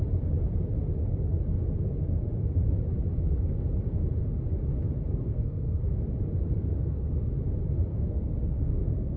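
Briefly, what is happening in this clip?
Steady road noise of a car travelling at highway speed: a low, even rumble of tyres and engine that holds constant throughout.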